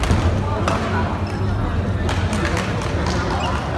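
Badminton rally: several sharp racket hits on a shuttlecock and quick footfalls on the court floor, over murmuring voices and a low hum in a large sports hall.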